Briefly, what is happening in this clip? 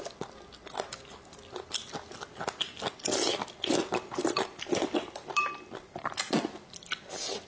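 A person chewing crisp food close to a clip-on microphone, with irregular crunches and bites, starting with a mouthful of green vegetables.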